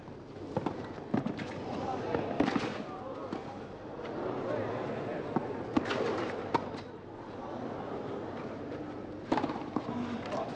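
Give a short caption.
Tennis rally.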